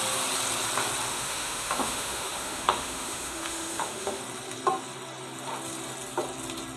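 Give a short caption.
Wooden spatula stirring scrambled egg and onion in a nonstick frying pan.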